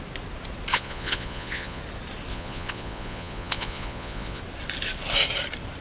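Handling noise: scattered light clicks and rustles, with a louder rustling clatter about five seconds in.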